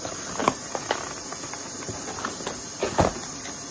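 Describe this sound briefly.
Cardboard box and packaging being handled and pulled open, with scattered crinkles, taps and knocks.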